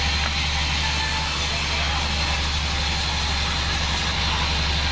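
Homemade band sawmill running steadily: a constant low, pulsing drive hum with an even hiss from the blade over it.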